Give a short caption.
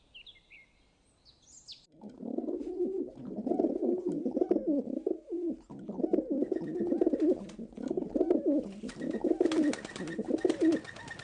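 Birds calling in several short takes.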